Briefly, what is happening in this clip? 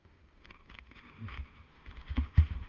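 Steady hiss of deep powder snow being cut through on a run.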